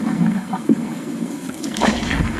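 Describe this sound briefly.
Canoe being paddled.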